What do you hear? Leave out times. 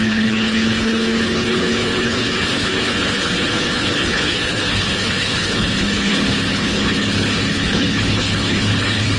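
A 2006 Mustang GT's 4.6-litre V8 under track acceleration, with wind and tyre noise.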